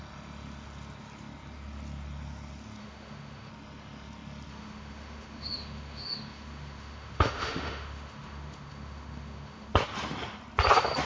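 Sharp bangs: one about seven and a half seconds in, then several more in quick succession near the end, over a steady low hum.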